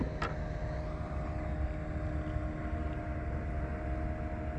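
Wind rumbling on the microphone over a steady low drone, with a single sharp click about half a second in.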